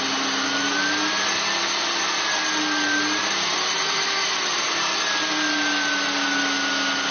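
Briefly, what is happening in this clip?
Interskol 750 W corded hammer drill running free with no load, set by a dimmer-module speed controller.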